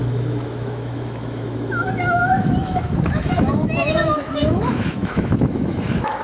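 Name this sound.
child voice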